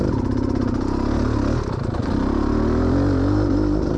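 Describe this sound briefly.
Small off-road engine revving up and down again and again as the vehicle picks its way over a rough, rooty trail, with some rattling from the ride over the ground.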